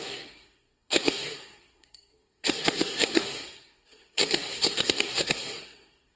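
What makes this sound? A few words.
airsoft rifle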